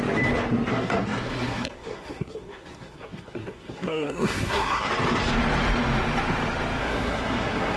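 A few knocks as a bag is handled at the car, then a Lexus SUV starts about four and a half seconds in and runs steadily, with its ventilation fan blowing.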